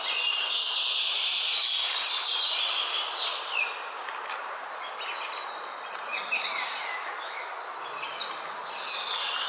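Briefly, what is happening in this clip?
Birds chirping and calling against insects trilling in fast, even pulses.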